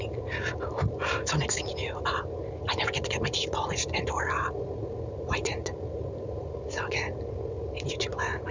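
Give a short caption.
Close-miked mouth sounds: soft lip smacks and wet tongue clicks, scattered and irregular, mixed with faint whispering.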